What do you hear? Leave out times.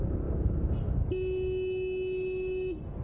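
Steady wind and road rumble of a motorbike ride.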